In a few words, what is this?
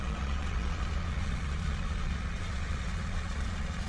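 bulldozer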